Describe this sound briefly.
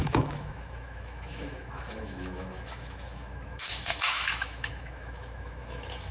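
Sharp knocks and clicks at irregular intervals.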